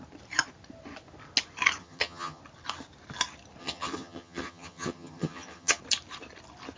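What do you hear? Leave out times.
Close-up eating sounds of crispy pork belly (crispy liempo) and rice eaten by hand: repeated sharp crunches and wet chewing and smacking.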